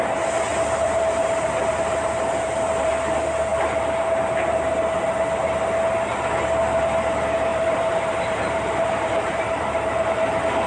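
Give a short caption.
Passenger train rolling along the track, heard from the carriage door.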